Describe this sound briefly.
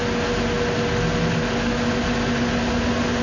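Inside a ZiU-683B articulated trolleybus under way: a steady electric hum with two constant tones, one low and one an octave above, over the even rumble of the ride.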